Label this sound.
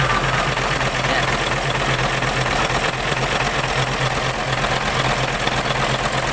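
diesel engine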